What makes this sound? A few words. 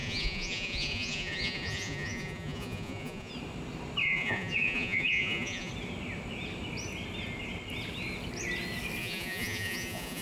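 sizzling food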